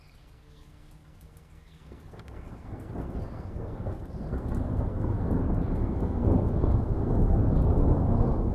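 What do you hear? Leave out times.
Light rain falling steadily.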